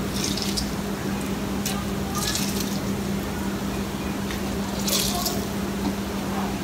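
Half a lime squeezed by hand over a bowl: faint soft squishes of the fruit and juice dripping, a few times, over quiet room tone.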